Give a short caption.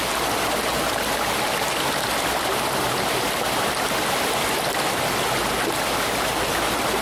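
Moving water running steadily, an even, continuous rush with small splashes and drips over it.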